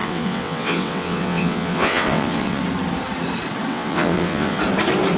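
Caterpillar 320D hydraulic excavator's diesel engine running steadily under load, with several knocks and scrapes as its steel bucket digs through broken concrete slab and soil in the trench.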